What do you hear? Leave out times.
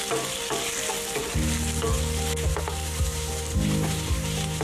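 Chicken pieces sizzling as they fry in a pan with shallots and ginger-garlic paste, with a spatula stirring them and now and then clicking against the pan.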